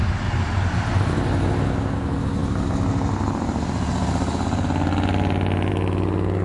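Classic cars driving close past with loud exhaust, the low engine note running steady and rising slightly as a second car follows.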